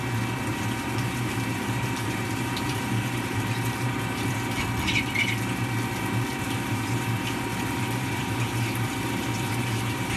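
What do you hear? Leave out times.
CNC lathe deep-drilling titanium with a long twist drill under flood coolant: a steady machine hum with coolant splashing.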